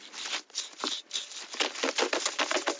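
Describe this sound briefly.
Footsteps crunching through snow.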